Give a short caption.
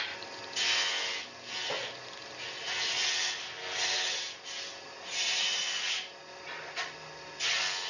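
Thick wooden planks are shifted and rubbed against each other and the workbench, with scattered knocks and scraping.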